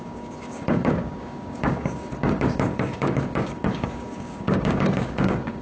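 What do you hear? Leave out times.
Chalk writing on a blackboard: an irregular run of sharp taps and short scratches as strokes are written.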